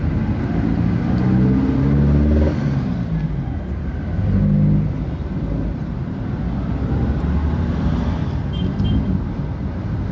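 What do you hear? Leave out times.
Motor vehicle engines revving past several times, each rising in pitch, over a steady bed of traffic noise.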